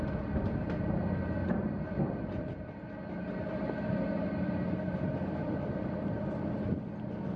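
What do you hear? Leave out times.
Steady mechanical drone of a moored ship's machinery, a low hum with several held tones, echoing in the big vehicle deck, with scattered light knocks.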